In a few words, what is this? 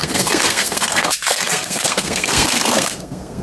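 plastic packaging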